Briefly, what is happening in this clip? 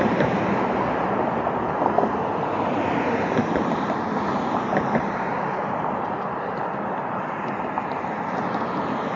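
Road traffic on a nearby street.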